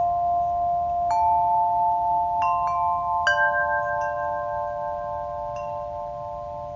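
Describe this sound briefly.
Tuned chimes struck one or a few at a time, each note ringing on long and overlapping the others with a slow wavering beat.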